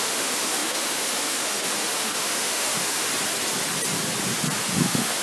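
Hurricane wind and heavy rain: a loud, steady hiss, with a brief swell about four and a half seconds in.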